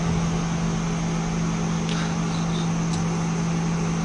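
Induction cooktop running while it heats an empty kadhai: a steady low electrical hum with the whir of its cooling fan.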